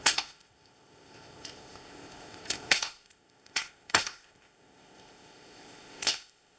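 Air pistol firing five sharp, unevenly spaced shots, two of them in quick succession about halfway through, with fainter clicks between them.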